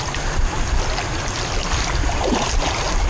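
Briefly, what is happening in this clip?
River current rushing steadily, with a low uneven rumble and scattered small clicks and knocks on top.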